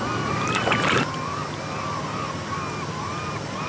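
Birds calling over and over in a steady chatter of short notes, over a low steady drone, with a brief louder burst about a second in.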